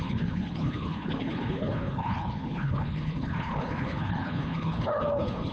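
Short animal calls over a steady outdoor background; the loudest is a brief call about four and a half seconds in.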